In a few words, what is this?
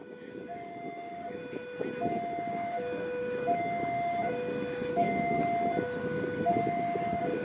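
level crossing alarm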